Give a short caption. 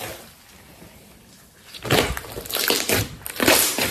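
Hands squeezing, kneading and folding a large batch of thick slime, giving irregular squishing and crackling sounds in bursts.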